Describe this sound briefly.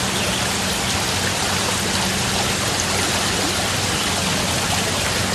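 Steady rushing noise like running water.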